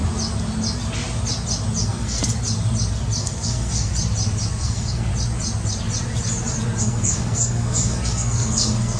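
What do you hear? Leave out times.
Baya weavers chirping at their woven grass nest.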